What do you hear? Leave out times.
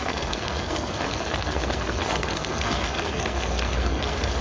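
Goat stew bubbling at a boil in a large aluminium wok.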